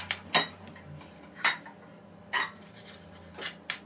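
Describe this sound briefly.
Kitchen knife cutting raw chicken breast on a plastic cutting board: irregular knocks of the blade striking the board, over a steady low hum.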